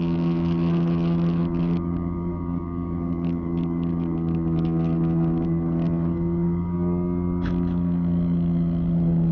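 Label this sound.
RC airplane motor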